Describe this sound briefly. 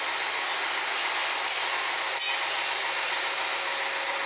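Steady noise of cargo-handling machinery at a ship's hold, with several sharp metal clanks.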